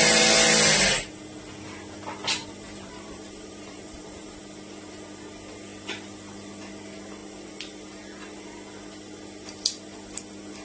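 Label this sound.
motor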